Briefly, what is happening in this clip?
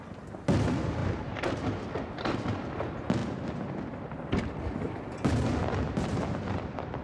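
Aerial firework shells bursting in quick succession, a dense run of booms and crackles that echo off the surrounding hills.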